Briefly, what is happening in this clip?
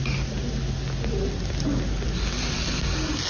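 Corn masa picadita with salsa sizzling on a hot griddle, with faint scattered crackles.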